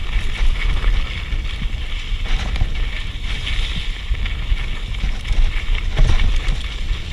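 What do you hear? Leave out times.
Mountain bike riding over a rough dirt trail: a low rumble of wind on the microphone with tyre noise and frequent short rattles and clicks from the bike over bumps.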